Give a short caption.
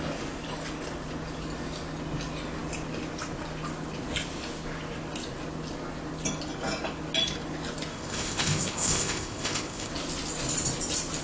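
People eating at a table.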